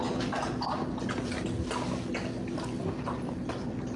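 A dog chewing softly: faint, scattered clicks and short smacks over a low steady hum.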